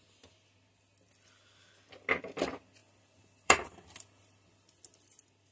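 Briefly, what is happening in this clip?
Scattered small clicks and knocks of plastic model parts and a small glass paint jar being handled on a work table.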